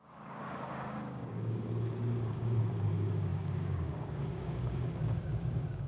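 The 5.7-litre Chevy V8 of an Ultima Sportster running as the car is driven, a steady engine note that shifts in pitch about four seconds in.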